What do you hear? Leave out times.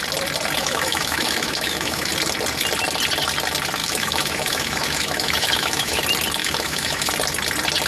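House sparrows chirping over a steady rush of running water.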